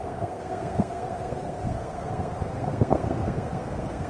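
Wind buffeting the microphone outdoors: a steady low rumble broken by brief gusty pops.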